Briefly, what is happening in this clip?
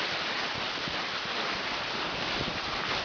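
Steady rushing wind noise on the microphone, with a few short low thumps.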